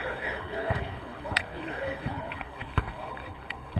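A footvolley ball struck a few times by players during play, sharp short thuds against a background of people's voices.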